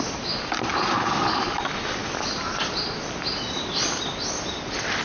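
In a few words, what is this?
stream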